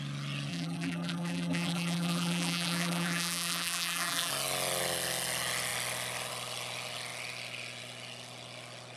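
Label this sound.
propeller plane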